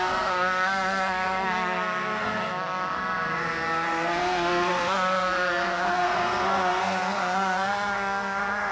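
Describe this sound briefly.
Radio-controlled racing powerboats at full speed, their small petrol two-stroke engines running at high revs without a break, the pitch wavering up and down as the boats speed along and turn.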